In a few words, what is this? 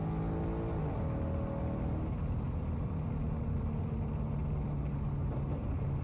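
car engine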